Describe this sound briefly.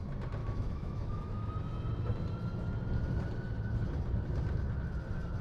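MAN Lion's City Hybrid bus heard from inside, its electric drive whining.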